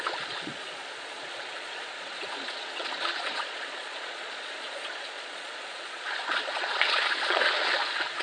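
Water gurgling and splashing, growing louder about six seconds in.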